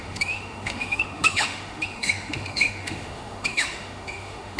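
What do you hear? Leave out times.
Felt-tip marker squeaking on a whiteboard while writing: a run of a dozen or so short, high squeaks, each a stroke of the pen, with brief gaps between them.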